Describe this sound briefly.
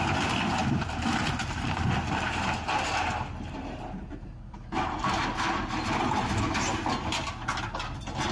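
Excavator engine running while the machine tears into a wrecked metal-clad building: sheet metal and timber crunching and clattering in three long spells with short lulls between them.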